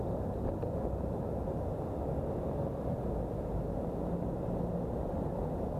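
Steady low rumble of riding noise from a camera mounted on a moving bicycle: wind on the microphone and tyres rolling on the road.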